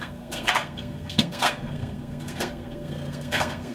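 A steady low machine hum with several short, sharp knock- and hiss-like noises over it. It cuts off suddenly at the very end.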